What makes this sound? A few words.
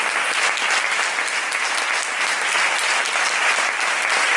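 applause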